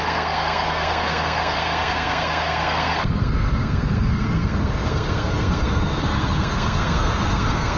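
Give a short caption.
Ford ambulance's engine idling with a steady low hum.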